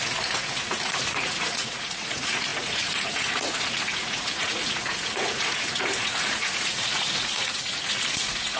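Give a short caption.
Meat sizzling as it cooks: a steady frying hiss with scattered small pops.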